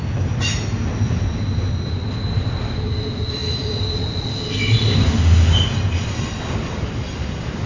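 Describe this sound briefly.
Double-stack intermodal freight cars rolling past close by: a steady low rumble of steel wheels on rail, with high-pitched wheel squeal coming and going.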